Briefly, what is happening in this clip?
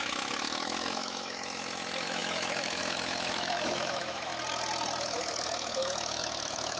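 Diesel engines of two Swaraj tractors running hard under load as they pull against each other through a chain in a tug-of-war.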